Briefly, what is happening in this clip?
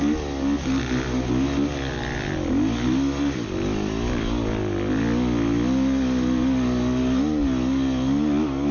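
Off-road dirt bike engine running on a trail, the throttle constantly opening and closing so the pitch rises and falls.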